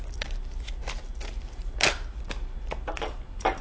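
A deck of tarot cards being shuffled by hand: a quick run of card flicks and taps, with one louder snap about two seconds in, over a steady low hum.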